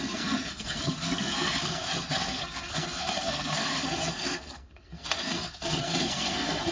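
Hand-cranked rotary drum grater shredding a carrot through its coarse drum: a continuous scraping as the handle turns. It stops for about half a second about four and a half seconds in, then starts again.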